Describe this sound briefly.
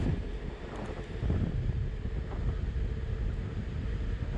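Wind buffeting the microphone in a loud, uneven low rumble, over a steady hiss of wind and surf.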